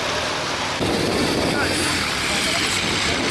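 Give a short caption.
BMW police motorcycles running at low speed as a line of escort bikes passes, with crowd chatter behind.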